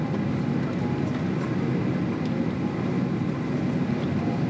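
Steady low rumble of a Boeing 737-800 airliner heard from inside its passenger cabin while on the ground before takeoff.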